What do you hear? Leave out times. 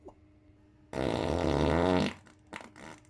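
A man breaking wind repeatedly: several short farts.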